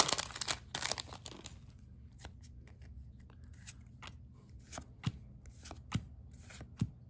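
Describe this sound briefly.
Foil Pokémon booster pack wrapper crinkling and tearing open.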